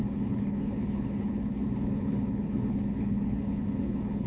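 Steady low hum of room background noise, unchanging throughout.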